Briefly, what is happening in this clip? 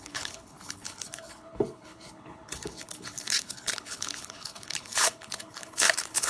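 Wrapper of a baseball card pack being torn open and crinkled in the hands.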